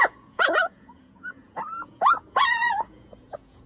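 A stray puppy crying from inside a concrete drain pipe: a string of about six short, high whimpering yelps that rise and fall in pitch, a distress call from a pup stuck in the pipe.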